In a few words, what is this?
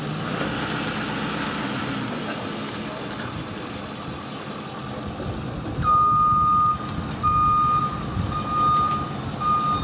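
reversing alarm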